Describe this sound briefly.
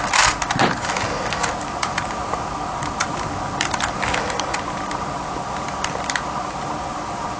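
A 3x3 Rubik's cube being turned rapidly by hand.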